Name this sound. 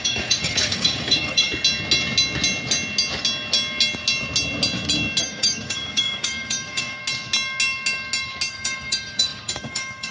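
train horn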